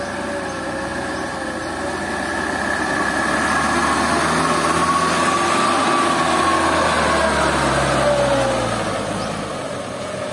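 Mitsubishi light dump truck's diesel engine running as the loaded truck drives past, growing louder to a peak in the middle and fading toward the end. A whine rises in pitch and then falls away as it passes.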